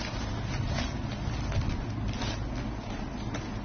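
Rustling of a dark nylon carry bag being handled, in several short bursts, over a steady low background rumble.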